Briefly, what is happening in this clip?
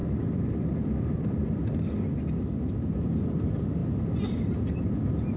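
Jet airliner cabin noise in flight, heard from a window seat: a steady, loud low rumble of engines and rushing air, with faint steady tones above it.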